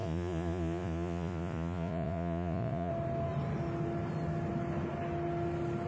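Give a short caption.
Shore excavator's engine and hydraulics running steadily as it works its grab.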